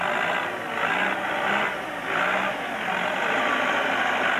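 Backhoe loader's diesel engine working hard as the machine moves soil. The engine noise swells and eases several times, then holds steady.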